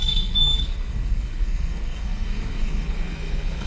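Car driving in city traffic, heard from inside the cabin: a steady low rumble of engine and road noise. A short high-pitched beep ends within the first second.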